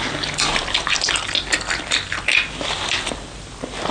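Wet chewing and mouth clicks while eating sauce-coated king crab meat, a scatter of short sharp smacks that thins out near the end.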